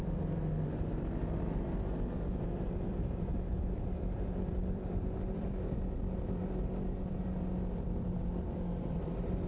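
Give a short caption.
Snowmobile engine running steadily as the sled cruises along a trail, with a deep rumble underneath. The engine note holds nearly even, shifting only slightly in pitch now and then.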